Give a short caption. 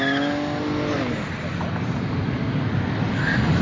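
Cars accelerating hard as they leave a street car meet, engines revving up and dropping in pitch again and again through gear changes.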